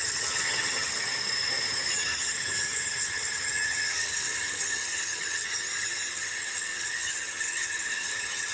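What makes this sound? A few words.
angle grinder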